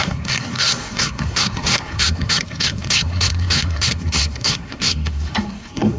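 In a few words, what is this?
socket ratchet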